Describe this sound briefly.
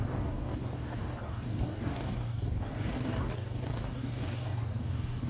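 Yamaha Raptor sport ATV engine, a single-cylinder four-stroke, running steadily under throttle on a bumpy dirt trail, heard from the rider's helmet, with scattered knocks and rattles from the ride.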